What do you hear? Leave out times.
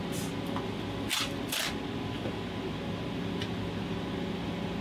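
Packaging being handled and torn open by hand over a steady low room hum.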